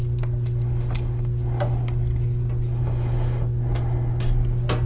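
Light, irregular clicks and taps of small M3 screws and a hex key being handled against the plastic launcher body and the tabletop while the screws are fitted into the adapter. A steady low hum sits underneath.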